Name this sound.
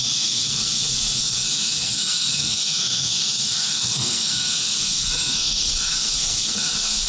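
insects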